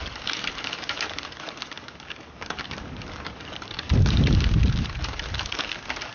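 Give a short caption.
Heavy rain pouring steadily.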